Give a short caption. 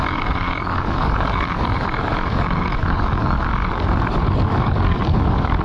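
Steady rush of wind over the microphone mixed with the rolling noise of longboard wheels on asphalt at downhill speed.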